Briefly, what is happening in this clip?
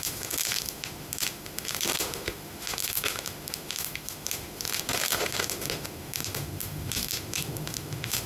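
Foil wrapper of a Pokémon trading-card booster pack crinkling and tearing as it is worked open by hand: a run of irregular sharp crackles and rips.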